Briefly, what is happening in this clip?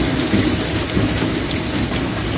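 Steady rain falling on a wet paved walkway and puddles.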